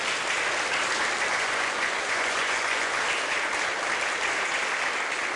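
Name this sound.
audience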